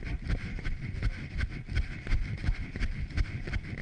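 Running footsteps on a dirt forest trail going uphill, an irregular patter of dull thuds, over a low rumble of wind and jostling on the runner-carried camera's microphone.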